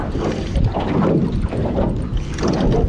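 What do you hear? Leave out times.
Fishing reel being cranked, its gears giving a steady run of fine clicks as the lure is wound in.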